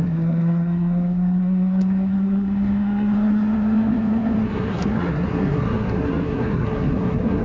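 BMW E36 325i's M50B25 straight-six driving, heard from inside the cabin: a steady engine drone over road noise, its pitch climbing slowly for about five seconds and then holding.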